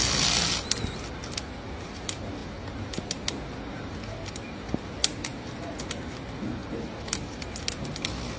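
Praying mantis chewing on a hornet: faint, irregular crisp clicks and crunches as its mouthparts bite into the prey. A brief rustling hiss comes near the start.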